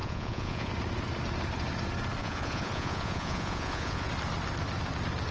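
A 7½-inch gauge ride-on Union Pacific diesel-model locomotive running steadily as it hauls a long string of riding cars past, its engine giving a low steady hum over the rattle and clicking of many small wheels on the track.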